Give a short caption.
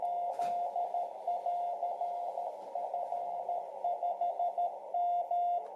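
Morse code (CW) on the 30 m amateur band at 10.105 MHz, heard through a shortwave transceiver's speaker: a single beep tone of about 700 Hz keyed in dots and dashes over a band of receiver hiss.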